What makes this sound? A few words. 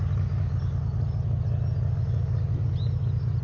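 aircraft engine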